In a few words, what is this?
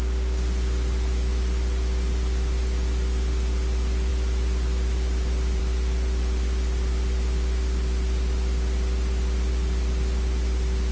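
mains hum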